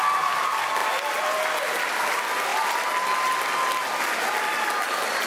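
Audience applauding steadily, with voices calling out over the clapping.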